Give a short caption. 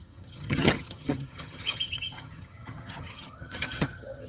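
Handling knocks and rustles as the phone camera is set in position.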